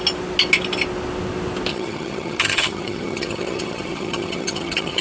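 A metal spoon stirring cocoa powder into hot coffee in a glass measuring cup, clinking and scraping against the glass in irregular ticks, with a quick rattle of clinks about halfway through. A faint steady hum runs underneath.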